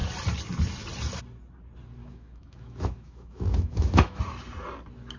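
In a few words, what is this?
faucet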